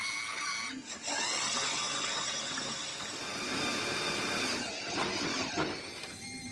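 LEGO roller coaster model running: a loud, noisy mechanical rattle of the plastic cars and mechanism. It starts just after the beginning, swells about a second in, and dies away near the end.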